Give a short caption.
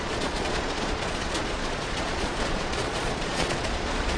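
Steady rain, an even hiss dense with the ticks of individual drops hitting surfaces close by.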